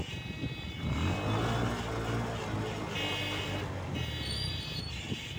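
An SUV's engine running as the vehicle drives slowly past at close range on a gravel road. A steady low hum swells about half a second in and fades near the end.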